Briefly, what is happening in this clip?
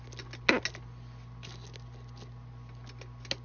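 A few light clicks and taps as a cut silverware fork is handled against a wooden block held in a bench vise.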